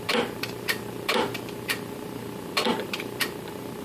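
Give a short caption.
Input selector of a Denon PMA-S1 integrated amplifier being turned through its positions.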